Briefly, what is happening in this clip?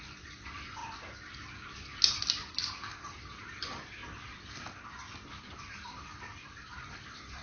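Light plastic clicks and clatters as kittens knock toy building bricks and small plastic toys about on a tiled floor.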